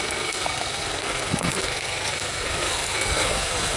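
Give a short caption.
Jeep Wrangler Rubicon JL's 2.2-litre diesel engine running steadily at low revs as the Jeep crawls slowly over rough forest ground, with a few sharp clicks scattered through it.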